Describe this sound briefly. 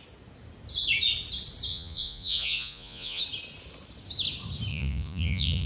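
Songbirds singing faintly in woodland, in short phrases of rapid high notes one after another.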